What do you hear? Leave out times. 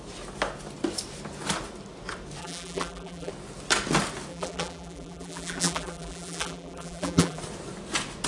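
Cardboard box and plastic-wrapped LED shop light handled by hand: irregular rustling, scraping and sharp knocks as the box flaps are opened and the wrapped fixture is slid out.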